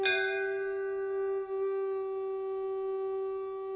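A conch shell (shankh) blown in one long note. It swoops up in pitch at the start and is then held steady, with a brief dip in strength about one and a half seconds in.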